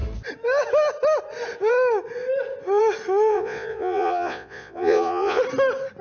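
Men laughing hard: a high-pitched, breathless laugh in a string of short squeals, each rising and falling in pitch.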